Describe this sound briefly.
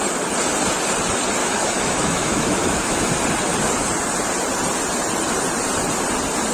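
Shallow, rocky mountain river rushing over stones and through a small cascade, a steady rush of white water.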